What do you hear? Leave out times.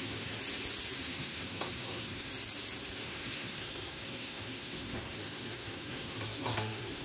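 Red bell pepper strips sizzling in a hot wok as vinegar is poured in, with a few light knocks of stirring and a steady low hum underneath.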